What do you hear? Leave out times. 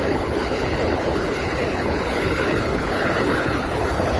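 Amtrak Acela Express high-speed electric trainset passing through the station at speed.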